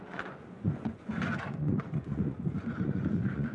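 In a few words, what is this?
skateboard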